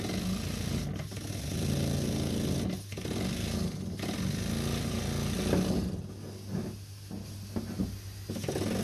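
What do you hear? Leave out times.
Small single-cylinder model steam engine running fast and steadily, a busy mechanical hum with a hiss, with a few brief dips in the sound.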